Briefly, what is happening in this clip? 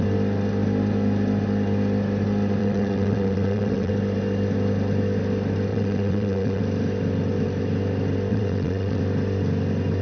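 Motor of a small boat running steadily under way.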